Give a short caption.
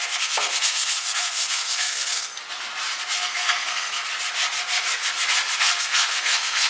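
Brush strokes on wood: a dry, scratchy rubbing as water-based stain is brushed onto the chair's frame and plywood seat.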